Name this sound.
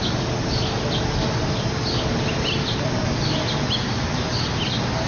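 birds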